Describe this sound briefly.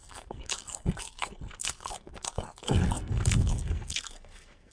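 Close-miked mouth sounds of a man chewing Turkish Ramadan flatbread spread with ajvar: a dense run of short crackly clicks.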